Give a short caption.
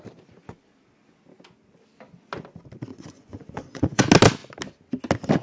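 Handling noise on a handheld camera's microphone as it is moved about: scattered clicks and rustles.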